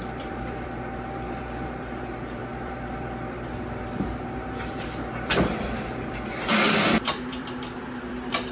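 A steady low hum with faint steady tones. A soft knock comes about five and a half seconds in, and a brief, loud scraping slide follows about a second later.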